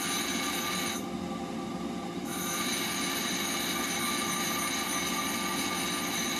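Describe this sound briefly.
Bench grinder motor running with a steady hum while a steel woodturning blade is pressed against the spinning wheel, giving a hissing grind.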